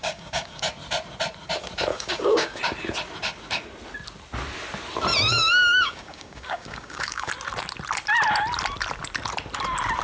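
A mother dog in labour panting fast and evenly, about three breaths a second. About five and a half seconds in comes a loud, high, wavering squeal, followed by fainter wavering squeaks a few seconds later.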